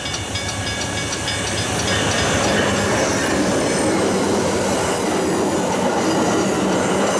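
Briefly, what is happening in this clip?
Train wheels clicking over rail joints in a rapid, even rhythm, with faint high steady tones above.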